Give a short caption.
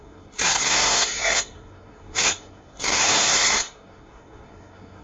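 Spirit box app on a smartphone sweeping up through FM radio frequencies, playing choppy bursts of radio static through the phone's speaker.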